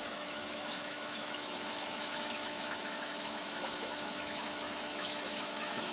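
Metal-cutting band saw machine running steadily: a continuous hiss with a few held hum tones. A knock comes just before the end, and a lower hum sets in.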